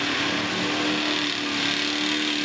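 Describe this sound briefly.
Big-block Chevy V8 in a lifted mud truck on 54-inch Super Swamper Bogger tires, held at high, steady revs as the tires churn through deep mud.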